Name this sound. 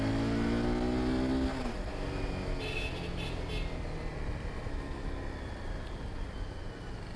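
motorcycle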